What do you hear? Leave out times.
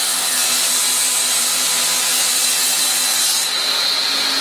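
Table saw running at speed with a steady high whine as a walnut board is ripped into thin strips.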